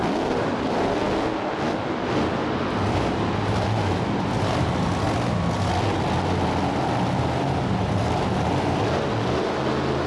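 Monster truck's engine running hard and revving as the truck drives over a pile of junk cars. Crunching metal comes near the start as the truck lands on the cars.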